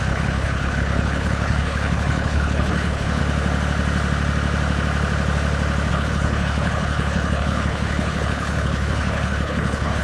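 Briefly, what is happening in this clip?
Narrowboat's inboard diesel engine chugging steadily.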